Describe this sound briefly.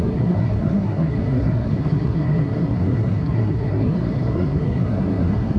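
Cabin noise inside an Embraer E175 regional jet climbing after takeoff: the steady low rush of its General Electric CF34 turbofan engines and airflow, with a thin steady whine on top.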